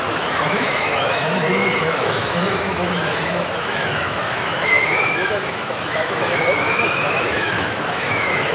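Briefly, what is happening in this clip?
Several electric RC off-road buggies of the modified (brushless motor) class racing on an indoor track, their motor whines rising and falling again and again as they accelerate and brake, echoing in a large sports hall.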